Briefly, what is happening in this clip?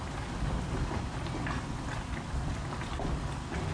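Tomato sauce simmering in a frying pan on a gas burner, a steady bubbling and spattering, while a wooden spoon stirs in fresh basil and knocks against the pan now and then.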